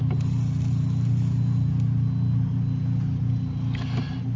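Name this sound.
hum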